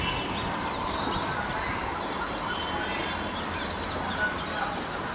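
Many birds chirping and calling in quick, short falling notes over the low, steady rumble of an electric-locomotive-hauled train still some way off.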